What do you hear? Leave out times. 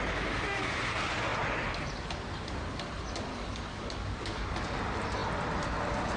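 Street traffic.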